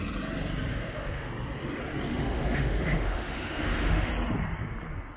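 Street traffic: a passing vehicle's rush of engine and tyre noise, swelling to a peak about three and a half seconds in and then fading.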